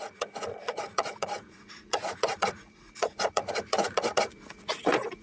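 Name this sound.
hand plane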